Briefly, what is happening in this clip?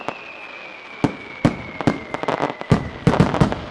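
Starmine fireworks barrage: rapid shell launches and aerial bursts, one after another.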